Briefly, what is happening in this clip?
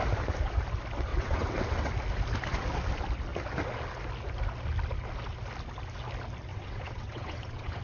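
Koi pond water trickling steadily, with a low rumble underneath.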